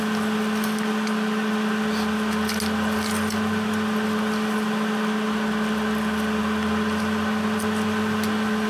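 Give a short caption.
A steady electrical hum with scattered light clicks and taps.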